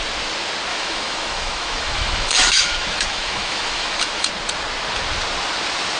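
A single shot from a custom Kral Puncher NP-02 .177 pre-charged pneumatic air rifle about two and a half seconds in: a sharp crack with a brief rattle. A few light clicks follow, all over a steady hiss of strong wind on the microphone.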